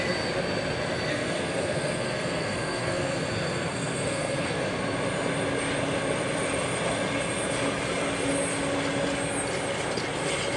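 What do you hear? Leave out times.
A long freight train hauled by a twin-section electric locomotive rolling along curved track.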